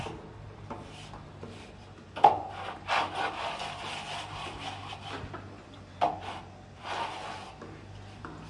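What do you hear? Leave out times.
Scraping and rubbing strokes of a metal guide strip against a cement-plastered wall as it is set in place for plastering.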